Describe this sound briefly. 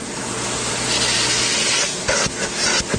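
Aqua Pro Vac hot-water extractor sucking through its clear upholstery tool as it is drawn in repeated strokes over a cloth car seat: a steady suction hiss that rises and falls with each pass.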